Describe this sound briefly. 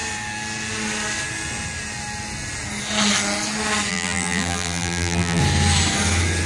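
ALIGN T-Rex 150 micro electric RC helicopter spooling up.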